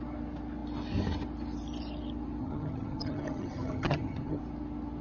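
Eating a grape jelly fruit candy out of its plastic shell: short biting and sucking mouth noises, with a sharp knock about four seconds in, over a steady low hum.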